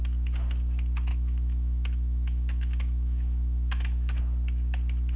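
Typing on a computer keyboard: a run of short, irregular key clicks, over a steady low hum.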